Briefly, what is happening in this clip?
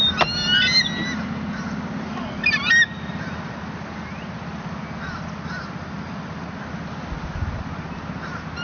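Bald eagles giving high-pitched chittering calls, short runs of quick squeaky notes repeated in several bursts, over a steady low hum.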